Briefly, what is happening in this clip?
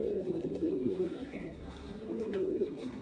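Domestic pigeons cooing, low, wavering coos repeating through the whole stretch, with a few faint clicks.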